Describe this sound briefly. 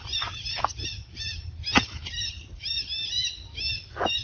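Macaques eating cucumber, with crunching bites and chewing clicks throughout.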